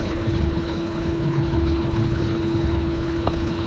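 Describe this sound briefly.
Powered-up Haas VF-2SS CNC vertical machining center humming steadily at idle, one constant tone over a low rumble and hiss.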